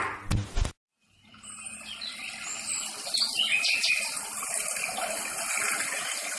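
Three short, loud knocks about a second apart, then a moment of silence, then running water with a steady rushing sound and a few high chirps over it.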